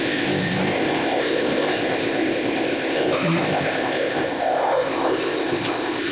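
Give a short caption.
Metal lathe running, its motor giving a steady hum and whine while the cutting tool works a threaded steel bar.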